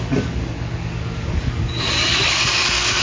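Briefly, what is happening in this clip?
Cordless drill boring through car-body sheet steel to drill out spot welds.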